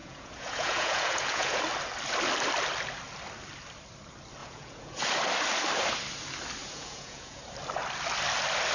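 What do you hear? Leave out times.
Small waves washing up on a sandy beach.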